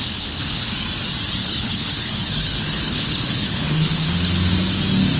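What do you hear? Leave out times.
Self-serve car wash spray wand on the pre-soak setting, hissing steadily as it sprays pre-soak onto a car's paint and wheel.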